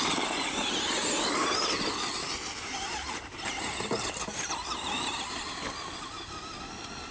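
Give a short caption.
Traxxas Stampede XL-5 RC monster truck's brushed electric motor and gears whining, rising and falling in pitch as the throttle is worked.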